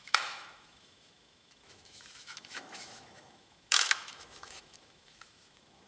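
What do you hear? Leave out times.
Sharp mechanical clicks and knocks from handling an Umarex T4E HDS68 break-open double-barrel CO2 paintball launcher, about a dozen separate sounds.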